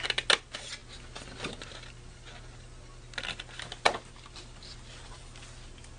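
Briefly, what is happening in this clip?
Scissors cutting through thick 110 lb cardstock in a few short spells of snips, trimming strips off the sheet's edge.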